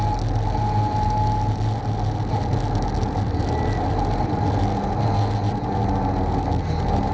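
Lada VFTS rally car's four-cylinder engine running loud and steady at speed, heard from inside the stripped cabin.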